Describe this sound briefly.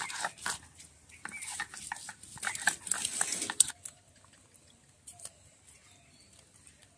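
Hand food-preparation sounds: dense clicking and knocking of kitchen work early on.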